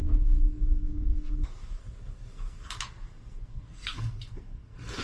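Gondola cable car cabin running along its cable: a low rumble with a steady hum that cuts off abruptly about one and a half seconds in. After that the cabin is quieter, with a few faint clicks and a short rush of noise near the end.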